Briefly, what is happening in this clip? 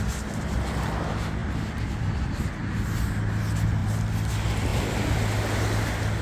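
Wind blowing across the microphone.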